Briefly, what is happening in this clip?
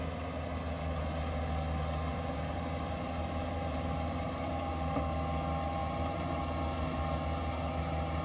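Kubota tractor's diesel engine running steadily under load, driving a rotary tiller with a ridger.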